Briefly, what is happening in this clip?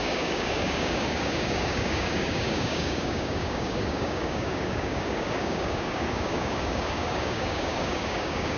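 Sea surf breaking and washing up a sandy beach: a steady rushing wash of waves.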